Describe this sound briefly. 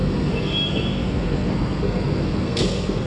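C651 metro train running into the station and coming to a stop, a steady rumble with a low hum.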